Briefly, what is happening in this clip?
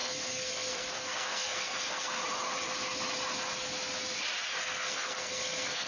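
Bruhl motorcycle dryer blower running, blasting air through its hose over a wet motorcycle: a steady rushing hiss with a constant motor whine.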